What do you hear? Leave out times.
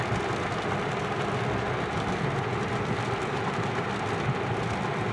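Steady road noise inside a moving car on a wet road: tyres hissing on the wet pavement over the engine and road rumble.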